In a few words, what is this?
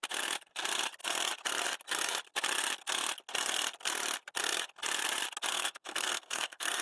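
impact driver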